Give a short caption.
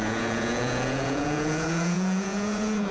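Rotax DD2 kart's 125cc two-stroke engine racing: its pitch climbs steadily.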